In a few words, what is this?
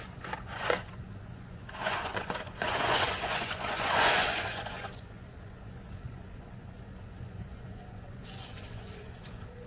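frying pan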